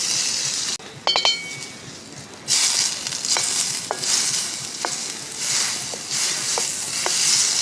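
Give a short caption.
Butter sizzling and spitting in a metal pan while a wooden spoon stirs through it.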